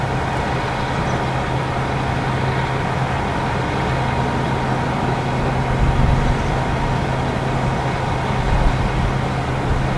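Steady low engine hum of motor traffic in the city and on the harbour below, with a couple of brief louder low rumbles about six and eight and a half seconds in.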